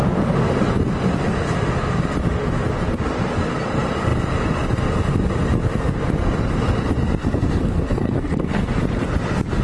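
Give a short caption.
New Jersey Transit multilevel commuter coaches rolling past close by: a steady rush and rumble of wheels on rail, with a few sharp clicks.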